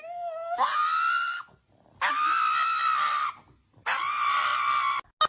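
Pug dog screaming: three long, high-pitched cries in a row, the first rising in pitch, each held for about a second.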